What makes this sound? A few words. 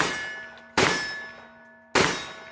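rifle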